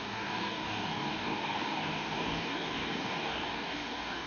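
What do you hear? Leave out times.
New Holland 4710 4WD tractor's diesel engine working hard, pulling a trolley loaded with river sand up a dirt slope. Steady running.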